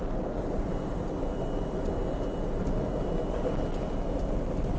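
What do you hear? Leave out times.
R32 subway car running at speed between stations: a loud, steady rumble of wheels on rail and motors, with a faint high whine that comes and goes.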